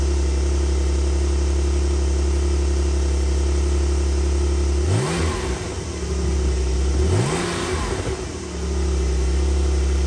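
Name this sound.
car engine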